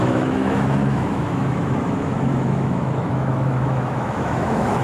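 Street traffic noise with a steady engine hum from nearby vehicles, picked up by a phone microphone on a moving bicycle.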